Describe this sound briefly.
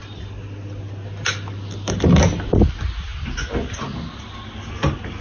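Doors and a cabinet door being handled.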